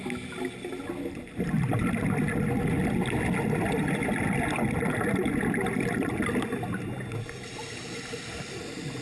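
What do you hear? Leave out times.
Scuba regulator exhaust heard underwater through a GoPro housing.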